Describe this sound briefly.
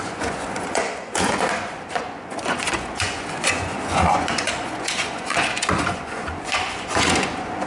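Irregular plastic clicks, knocks and rattles as the frame of a 2019-on Chevy Silverado/GMC Sierra side-mirror housing is handled and worked loose by hand.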